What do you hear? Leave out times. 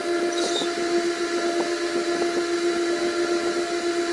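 A small electric motor hums steadily at one pitch.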